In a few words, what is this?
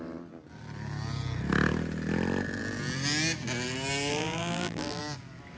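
motorcycle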